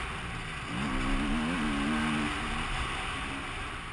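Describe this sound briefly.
KTM EXC-F 250's single-cylinder four-stroke engine revving hard, its pitch climbing and dropping again and again as the rider accelerates and shifts through the gears, under a heavy rushing hiss. A few sharp knocks stand out.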